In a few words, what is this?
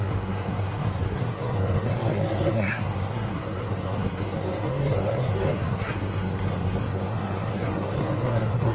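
dog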